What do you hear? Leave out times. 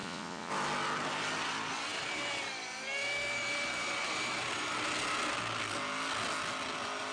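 Supercharged burnout car engine held at high revs while the rear tyres spin and screech against the pavement, the revs rising and falling.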